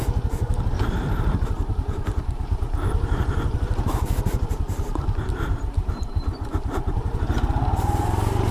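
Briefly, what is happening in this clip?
Small motorcycle engine running on the move, its pitch rising and falling with the throttle, over a steady low rumble.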